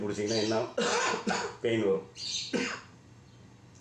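A man's voice in short bursts, broken by two or three sharp coughs or throat-clearings from about a second in.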